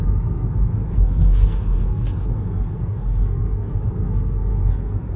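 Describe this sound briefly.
Hyundai Ioniq 6 electric car being driven, heard from inside the cabin.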